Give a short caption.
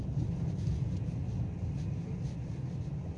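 Car cabin noise while driving at low speed: a steady low rumble of engine and tyres heard from inside the car.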